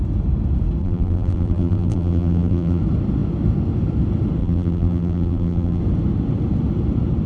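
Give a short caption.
Cabin noise of a Boeing 737-900 rolling on the ground after landing: a steady low rumble from the engines and the wheels on the pavement.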